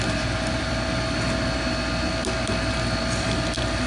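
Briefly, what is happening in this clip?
Small clicks and taps of a pointed hand tool working at a wire connection against an air fryer's sheet-metal chassis, over a steady background hum.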